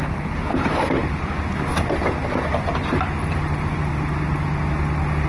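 Gloved hands handling small cardboard model-train kit boxes in a carton: a few light knocks and scrapes. A steady low hum runs underneath.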